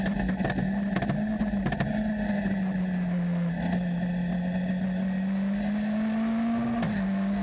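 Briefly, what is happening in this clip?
Ginetta GT5 Challenge race car's engine heard from inside the cockpit, running hard at high revs. The pitch climbs and drops several times as the revs change through the lap.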